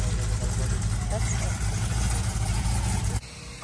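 Engine of a lifted vintage Willys pickup running with a steady deep rumble, cut off suddenly about three and a half seconds in.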